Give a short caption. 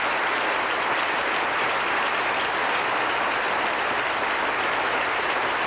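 A large audience applauding steadily in a standing ovation.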